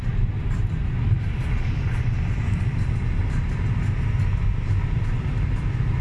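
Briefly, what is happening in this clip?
Steady low rumble of road and engine noise inside a car's cabin at motorway speed.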